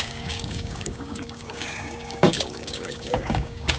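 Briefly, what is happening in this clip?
Fluke being netted at the side of a boat: splashing water and irregular knocks as the landing net comes up against the hull.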